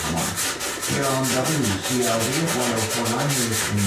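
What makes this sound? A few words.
sandpaper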